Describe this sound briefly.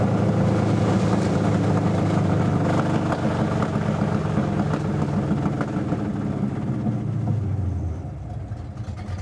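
1966 Pontiac LeMans GTO clone's engine, heard from inside the car, running through open steel headers with a lumpy camshaft. The engine note drops back.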